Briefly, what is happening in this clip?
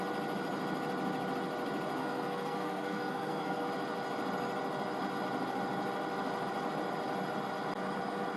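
Metal lathe running steadily while the cutting tool turns down a bar of cast scrap metal from an old casting riser, with a constant mechanical whine from the machine's drive.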